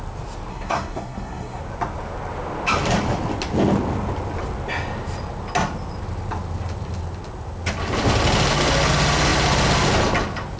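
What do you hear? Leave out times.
Shindaiwa 85cc four-stroke engine being hand-started by flipping its propeller, with scattered knocks from the flips.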